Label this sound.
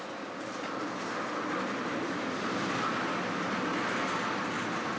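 freight train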